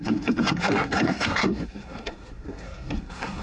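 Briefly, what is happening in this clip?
Hand-tool work on a car engine.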